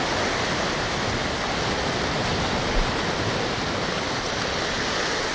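Ocean water washing and splashing against a rocky shoreline, a steady rushing noise, with one brief low thump about three seconds in.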